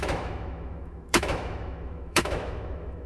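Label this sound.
revolver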